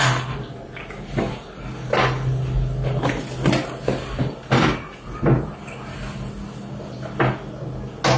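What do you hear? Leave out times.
Scattered clinks and knocks of cutlery and dishes at a meal table.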